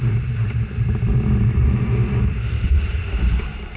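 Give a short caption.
Wind rushing over the microphone of a wing-mounted camera on a hang glider in flight: a loud low rumble that swells and eases without a break.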